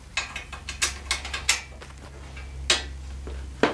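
Light metallic clicks and clinks of bolts and nuts being handled while the mounting bolts of a steel ATV front rack are started by hand, with sharper knocks about three seconds in and near the end.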